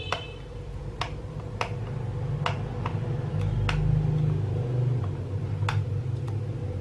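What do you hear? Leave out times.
Sharp plastic clicks and ticks, about ten, irregularly spaced, as a thin pry tool works around the seam of a Fuhlen computer mouse's plastic shell to pry it open.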